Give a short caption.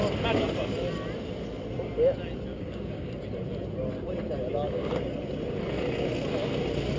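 Several Rotax Junior Max 125cc two-stroke kart engines idling together.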